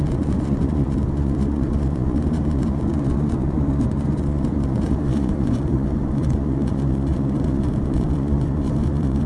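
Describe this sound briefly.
Steady low rumble of a Boeing 737 airliner's jet engines and rushing air, heard inside the passenger cabin during the climb after takeoff.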